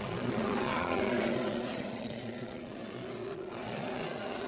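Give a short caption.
Pickup truck engines revving and driving, the engine note rising and falling several times.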